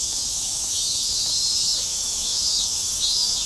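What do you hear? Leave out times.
A steady, high-pitched chorus of insects trilling, with a fine pulsing in its sound.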